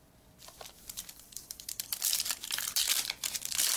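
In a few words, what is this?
trading cards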